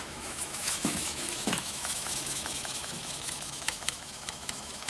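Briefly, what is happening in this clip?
Paper towel rubbing back and forth along the wooden stock of a rolling-block .22 rifle, working wood restorer into the finish: a steady dry scrubbing with a few faint clicks.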